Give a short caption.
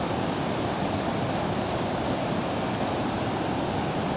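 Muddy river floodwater rushing across a submerged road causeway and pouring over its edge in a churning cascade: a steady, unbroken rush of water.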